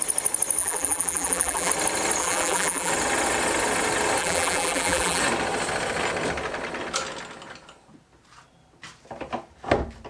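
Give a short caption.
Metal-turning lathe machining a cast flywheel, running with a fast rattle and a high cutting hiss.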